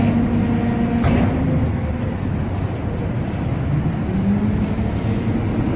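Steady low rumble of city traffic, with one sharp knock about a second in.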